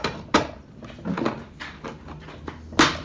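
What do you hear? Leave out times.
Sharp plastic clicks and knocks as ice is pushed into the narrow neck of a one-gallon plastic bottle of milk tea, a cube that barely fits.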